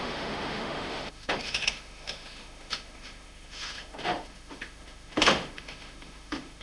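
Steady rush of wind and sea that cuts off after about a second and a half. A door latch then clicks and a door opens, followed by footsteps and light knocks on a wooden floor, with one sharp knock about five and a half seconds in.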